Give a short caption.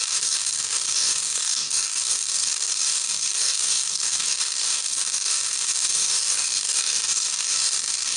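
Electric arc welding a fill pass into a weld-prepped joint in thick steel plate.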